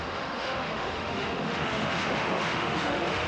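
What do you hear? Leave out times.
Pilatus PC-24's twin Williams FJ44-4A turbofans at takeoff power as the jet lifts off and climbs past.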